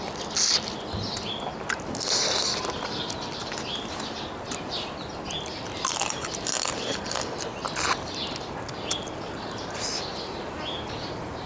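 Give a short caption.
A person biting and chewing pieces of crab, close to the microphone. Scattered sharp crunches and mouth clicks come irregularly.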